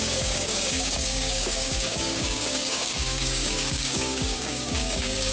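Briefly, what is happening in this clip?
Cauliflower florets frying in hot oil in a metal wok, a steady sizzle.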